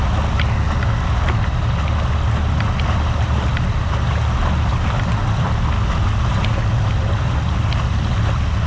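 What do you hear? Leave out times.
Bicycle wheels pushing through flood water: a few scattered clicks and splashes.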